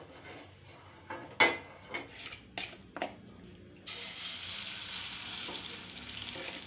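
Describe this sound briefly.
Dishes being washed by hand at a kitchen sink: tap water running in two spells while hands scrub a plastic bowl, with repeated clatters and knocks of dishes.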